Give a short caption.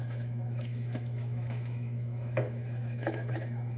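Kitchen knife knocking and scraping on a plastic cutting board while scoring and handling a whole mojarra: scattered sharp knocks.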